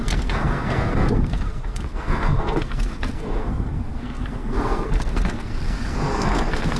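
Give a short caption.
Propain Spindrift AL 29 mountain bike descending a rough forest trail: Schwalbe Magic Mary/Big Betty tyres rolling and scrabbling over dirt and roots, with frequent rattles and clicks from the bike, and the rushing noise of riding speed.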